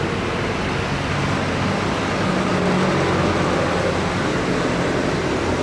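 Diesel engine of an approaching heavy intercity bus, a steady low drone that grows a little louder about one and a half to two and a half seconds in.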